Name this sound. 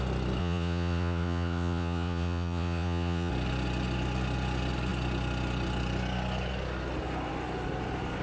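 leaf blower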